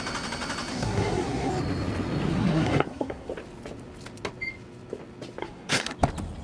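Electric forklift motor whining, its pitch gliding up and down, cutting off abruptly a little under three seconds in. A few scattered sharp clicks and knocks follow.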